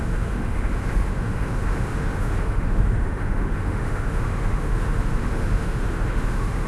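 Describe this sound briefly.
A steady low rumble of a car heard from inside its cabin.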